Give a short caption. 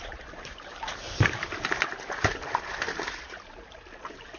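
Shallow water in a concrete channel splashing and trickling in small irregular splashes.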